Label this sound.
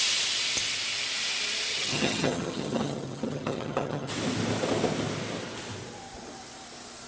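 pneumatic discharge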